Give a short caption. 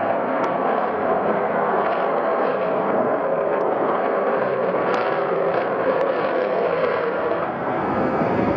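Loud, steady jet noise from an Avro Vulcan's four Rolls-Royce Olympus engines as it flies a display pass.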